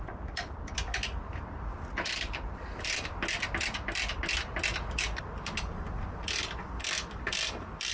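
Hand ratchet clicking as it turns out the bolts on a motorcycle's rear fender. A few separate clicks at first, then a steady run of about three clicks a second that slows near the end.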